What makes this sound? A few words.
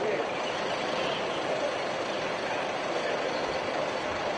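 outdoor ambience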